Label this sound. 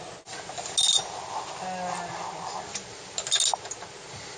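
metal clink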